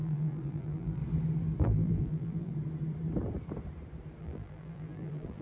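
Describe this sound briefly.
Steady low mechanical hum at one pitch over a low rumble.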